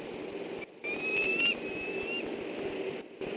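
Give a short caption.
Bald eagles calling while mating.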